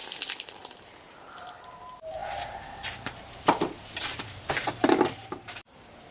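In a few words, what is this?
water, insects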